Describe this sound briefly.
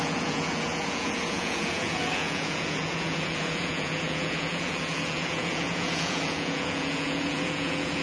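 Heavy diesel engine of a large hydraulic excavator running steadily with a deep, even hum.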